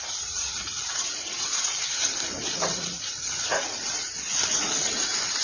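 Chopped onion and garlic sizzling in hot oil in a kadai, stirred with a wooden spatula that scrapes the pan a few times.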